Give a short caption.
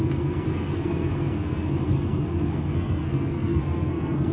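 Steady rumble of a moving car heard from inside the cabin: engine and road noise, with a few faint ticks.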